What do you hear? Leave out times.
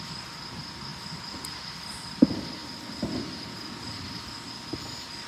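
Night insect chorus trilling steadily on one high pitch, over a low rumble of wind and distant thunder.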